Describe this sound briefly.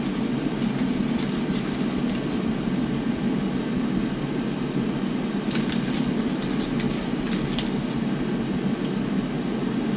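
Paper cases crinkling in short bursts while falafel is crumbled into them by hand, over a steady low hum.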